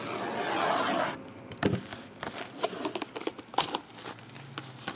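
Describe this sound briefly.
Plastic shrink wrap on a cardboard box being cut with a utility knife and torn off.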